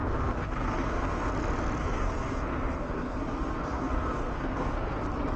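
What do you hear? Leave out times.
Wind buffeting an action camera's microphone together with the rumble and rattle of a mountain bike rolling fast downhill over a rough trail.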